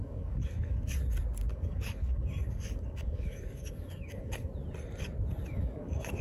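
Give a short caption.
Kobalt 14-inch camp axe bit shaving curls off a stick of wood: a string of short, irregular scraping strokes.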